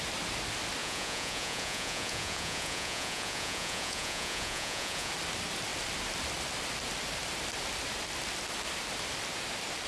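Steady faint hiss of background noise with a few faint ticks.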